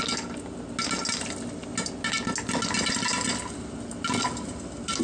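Lidded metal pot being shaken back and forth on a stove burner grate: metal scraping and the glass lid rattling in several bouts, with popcorn kernels popping in hot oil inside.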